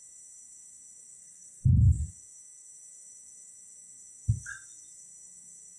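Two dull, low thumps in an otherwise quiet room, about two and a half seconds apart; the first is short and loud, the second smaller.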